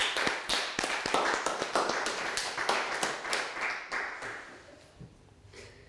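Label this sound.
applause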